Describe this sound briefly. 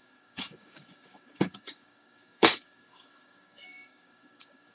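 Trading cards and their packaging being handled on a table.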